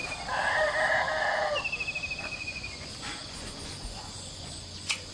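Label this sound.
rooster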